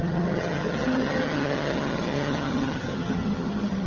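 Yamaha FJR1300's inline-four through a Delkevic slip-on exhaust, revved hard inside a tunnel: the pitch climbs for about two seconds, then falls away as the throttle closes.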